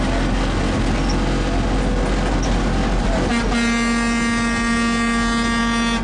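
Bus engine and road noise inside a moving bus, with a long, steady blast of a vehicle horn starting about three and a half seconds in and lasting about two and a half seconds.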